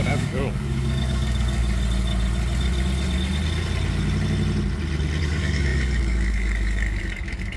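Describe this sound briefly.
Hot rod roadster's engine running as the car pulls slowly past and away, with a deep, steady exhaust note.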